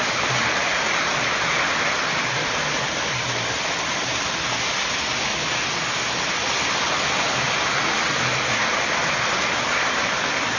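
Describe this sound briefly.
Toy electric trains running on their track.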